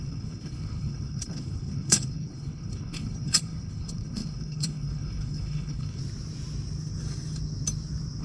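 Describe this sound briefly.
Insects chirring steadily in a high, even tone, with a few sharp clicks and small knocks from handling a camping gas stove and its canister.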